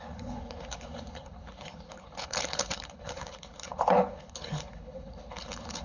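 Thin clear plastic bag crinkling and rustling in irregular bursts as it is handled and opened, with one brief louder sound about three and a half seconds in.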